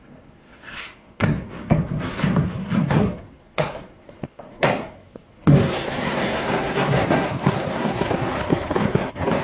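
A stiff hand brush scrubbing grime off a carbide-tipped circular saw blade soaked in grill cleaner. There are a few separate strokes at first, then steady, fast scrubbing from about five seconds in.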